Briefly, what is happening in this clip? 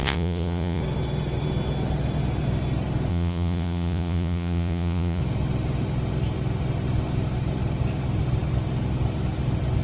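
AEG Öko-Lavamat 88840 Update washing machine running its intermediate spin: a steady motor hum and drum drone.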